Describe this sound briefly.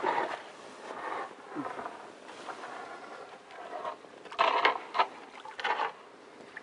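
A person's voice in drawn-out, wavering phrases with short pauses between them.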